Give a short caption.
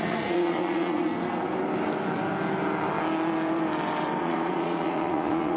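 Several racing car engines at high revs as a pack of cars races past, their pitch rising and falling with gear changes.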